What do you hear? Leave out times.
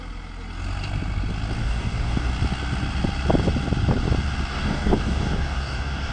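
Kubota MU4501 tractor's four-cylinder diesel engine pulling a heavily loaded trolley.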